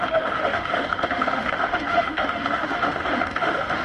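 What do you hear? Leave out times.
A roomful of people applauding steadily.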